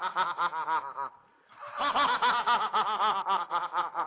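A theatrical villain's cackling laugh, rapid ha-ha-ha syllables in two long bouts with a short break about one and a half seconds in.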